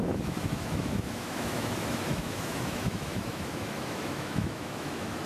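Wind buffeting the microphone on a ship's open deck, over a steady rush of sea water along the hull.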